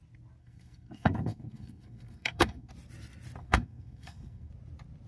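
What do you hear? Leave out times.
Metal parts inside an opened 6T45 automatic transmission case clinking and knocking as gloved hands work among the clutch drum and plates: a handful of separate sharp clicks and taps.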